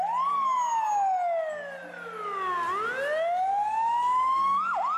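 Fire engine siren sounding in slow sweeps. The pitch rises, falls for a couple of seconds, rises again, dips twice quickly near the end, then holds a steady high note.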